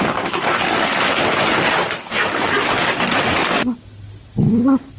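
A plastic pet-food bag rustling and crinkling as a small dog digs its head into it. After a sudden drop to quiet, a dog gives one short whine near the end, rising in pitch.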